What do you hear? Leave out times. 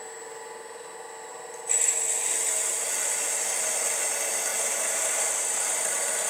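MN-80 lathe running.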